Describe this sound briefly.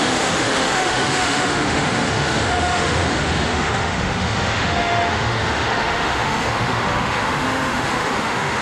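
Boeing 777's GE90 turbofan engines spooling up to takeoff thrust.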